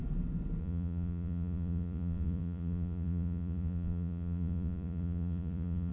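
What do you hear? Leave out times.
Steady drone of a vehicle's engine and road noise during a drive, unchanging in level throughout.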